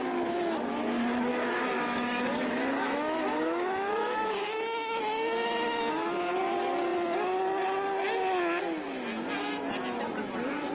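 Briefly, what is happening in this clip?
Motorcycle-engined carcross buggies racing, their engines revving high, the pitch climbing and dropping again and again through the gears and the corners.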